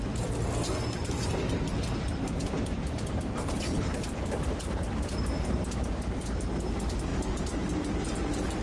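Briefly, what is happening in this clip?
Diesel-hauled freight train rolling slowly over the rails during switching, with a steady low rumble and wheels clicking over rail joints.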